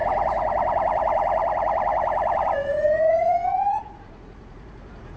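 Police car siren sounding a fast warble, then about two and a half seconds in switching to a single rising wail that cuts off about a second later.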